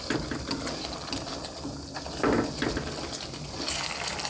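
A slotted plastic spatula stirring pork balls through thick green curry in a non-stick wok: wet sloshing of the sauce with small clicks of the spatula on the pan. There is one louder scrape about two seconds in.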